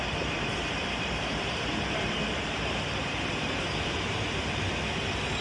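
Steady background din of a bus terminal: an even rush of engine and traffic noise with no distinct events.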